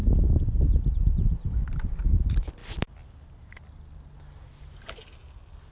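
Loud, low rubbing and handling noise right on the camera's microphone for about three seconds, ending in a single sharp click. After that there is only quiet outdoor background.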